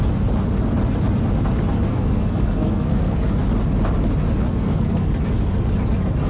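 Stock car's V8 engine running loud and steady at low speed, heard from inside the cockpit, as the car rolls slowly down pit road at the end of its ride.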